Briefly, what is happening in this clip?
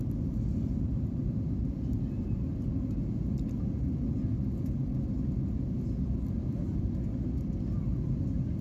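Steady rumble of jet airliner cabin noise during the descent on approach: engine and airflow noise, heaviest in the low range and unchanging.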